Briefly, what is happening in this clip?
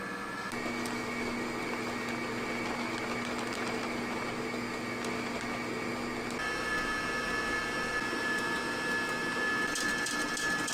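Electric kitchen mixer motor running steadily.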